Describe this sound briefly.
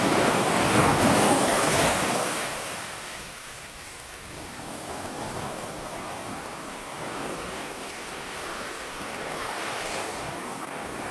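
Small waves washing onto a sandy beach.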